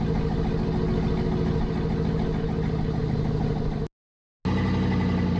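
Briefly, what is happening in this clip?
2011 Chevy Tahoe 5.3L V8 exhausting through open electric cutouts just after the catalytic converters (cat dump), picked up close from under the truck.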